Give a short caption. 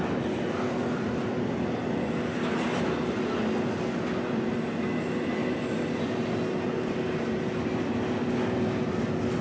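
Double-stack intermodal container well cars rolling past at a steady speed. Steel wheels keep up a continuous rumble on the rail, with scattered clicks and clunks and a steady tone running underneath.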